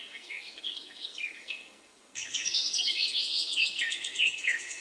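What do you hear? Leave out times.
Small birds chirping and trilling in rapid warbling phrases, in several bouts with short pauses between.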